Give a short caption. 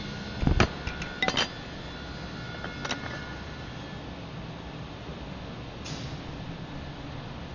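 Steel hammer striking a wood chisel as it chops out the throat mortise of a wooden hand-plane body. The blows are sharp and irregular.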